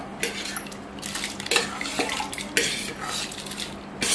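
Steel ladle stirring rice through boiling water in a brass pot: swishing water with several sharp metallic clinks and scrapes of the ladle against the pot.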